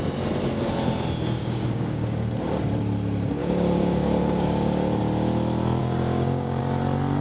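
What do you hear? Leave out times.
Motorcycle engine heard onboard at speed, its pitch climbing under acceleration and dropping back several times as the rider works through the gears, over a steady rush of wind noise.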